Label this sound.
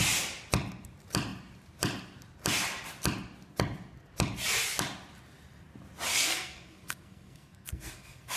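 fire starter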